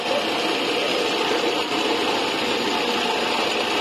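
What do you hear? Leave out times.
Industrial mattress tape-edge sewing machine running steadily as it stitches binding tape around the mattress edge, with short, tight stitches.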